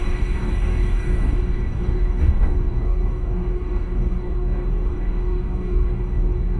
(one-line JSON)
{"title": "Jiaosi Township, Yilan County - Local Train", "date": "2013-11-07 13:50:00", "description": "from Yilan Station to Jiaoxi Station, Binaural recordings, Zoom H4n+ Soundman OKM II", "latitude": "24.80", "longitude": "121.77", "altitude": "5", "timezone": "Asia/Taipei"}